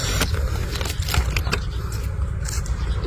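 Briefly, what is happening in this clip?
Crisp fried chicken crackling and crunching as it is torn apart by hand, with close chewing, in many sharp clicks and cracks.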